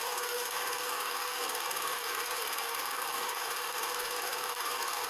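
Cine film projector running: a steady mechanical whir with a fast, even clatter from the film mechanism.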